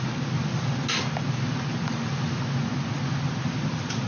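Steady low mechanical hum, like a kitchen fan, with one sharp click about a second in and a few faint ticks later.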